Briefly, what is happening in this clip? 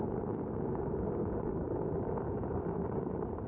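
Fireworks display heard from afar: aerial shells bursting in a dense, continuous rumble of overlapping booms, with many sharp crackles and pops on top.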